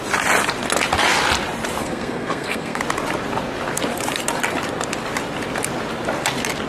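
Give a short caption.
Room noise in a lecture room.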